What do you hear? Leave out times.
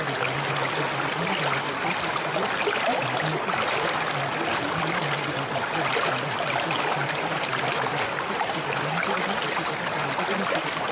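Steady noise of flowing water, like a running stream, serving as the masking sound track of a subliminal recording.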